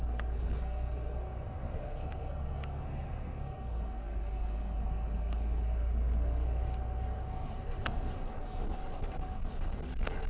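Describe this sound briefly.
Heuliez GX 327 city bus idling at a stop.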